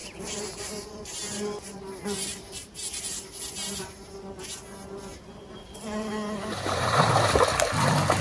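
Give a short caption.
A bumblebee buzzing steadily around the flowers.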